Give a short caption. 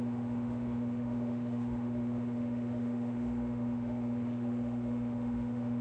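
Steady electrical hum with a low, even drone.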